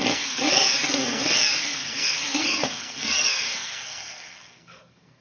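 Corded electric drill with a thin bit boring pilot holes through a fan motor's aluminium end housing. Its whine jumps up and sags several times as the bit bites, then winds down and stops about four and a half seconds in.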